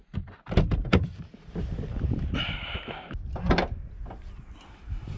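An MPV's doors being opened and shut: a run of clicks and knocks, a short scrape about two and a half seconds in, then a heavy thunk of a door closing about three and a half seconds in.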